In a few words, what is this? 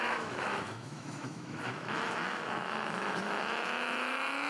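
car engine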